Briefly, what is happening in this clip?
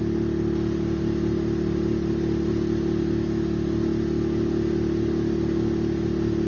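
Motorboat engine running steadily under way.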